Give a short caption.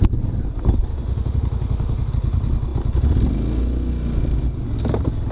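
Polaris Sportsman ATV engine running hard, revving up and down as the quad is ridden over a rough forest trail. Knocks and rattles from the machine jolting over bumps.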